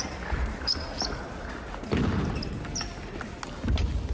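Table tennis rally: a string of sharp ball clicks off rackets and table, with two heavier thuds about two seconds in and near the end.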